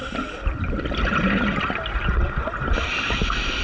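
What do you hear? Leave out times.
Scuba diver breathing through a regulator underwater.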